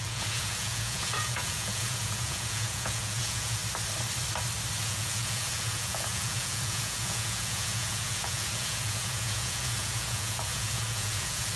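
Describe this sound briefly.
Butter stirred with a wooden spoon in a stainless steel frying pan, over a low steady hum.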